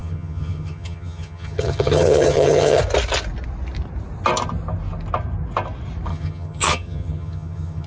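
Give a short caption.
Milwaukee brushless cordless impact driver backing out crash bar mounting bolts.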